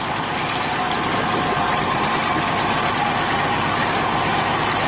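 Boat engine running steadily at idle, with a constant hum under wind and water noise.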